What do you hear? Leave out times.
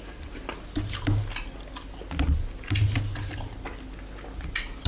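Eating by hand from a steel plate: fingers mixing rice with curry and tapping and scraping the plate, with chewing, in many short clicks and taps.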